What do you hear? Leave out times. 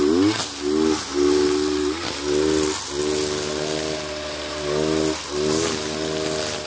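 Kawasaki TJ45 brush cutter's two-stroke engine running at high revs while cutting grass.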